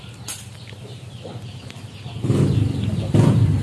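Handling noise from the phone as it is picked up and moved: a light click about half a second in, then a louder, low rubbing rumble against the microphone from a little past halfway on.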